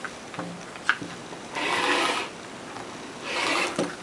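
A 45 mm rotary cutter and acrylic ruler working quilting fabric on a cutting mat. A few light clicks come in the first second, then two scraping rasps, one in the middle and a shorter one near the end.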